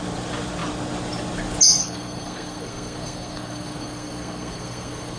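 Steady low hum of reef aquarium equipment running, with one sharp, loud click about one and a half seconds in.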